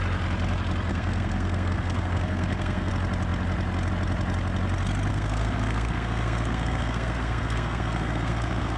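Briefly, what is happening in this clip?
Ursus C-360 tractor's four-cylinder diesel running steadily at idle, about 750 rpm.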